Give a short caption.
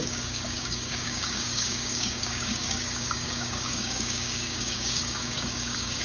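Bathroom faucet running in a steady stream over a shaving brush held in the hands, the water splashing off the hands and brush into the sink basin.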